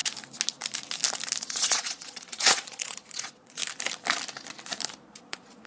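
Wrapper of a 2012 Topps Magic football card pack crinkling and tearing as it is opened by hand: a dense run of crackles lasting about five seconds, loudest in the middle, then stopping.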